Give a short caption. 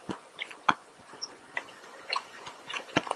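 A person biting into a sesame-seed burger.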